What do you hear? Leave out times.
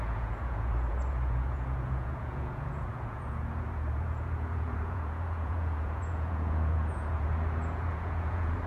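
Distant city traffic: a steady hum of road noise with a low rumble that swells several times as vehicles pass, and a few faint high bird chirps now and then.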